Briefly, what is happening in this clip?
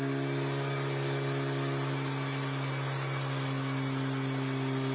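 Audi S3 8V's turbocharged 2.0-litre four-cylinder engine running through an Armytrix turbo-back valved exhaust, held at a constant engine speed.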